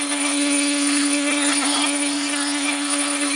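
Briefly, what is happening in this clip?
CNC router spindle cutting 2 mm FR4 fibreglass (GFK) sheet with a 2 mm diamond-cut cutter at about 20,000 rpm, with dust extraction running: a steady high whine over hiss.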